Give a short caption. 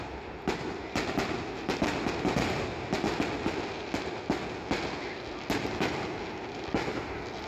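Fireworks display: a rapid, dense string of sharp bangs and crackles from aerial shells bursting.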